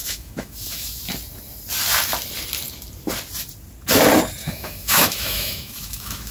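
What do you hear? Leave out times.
Soft scuffing and rustling of someone moving among potted geraniums.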